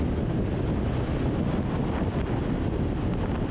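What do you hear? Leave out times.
Car on the move: steady road and wind noise on the microphone.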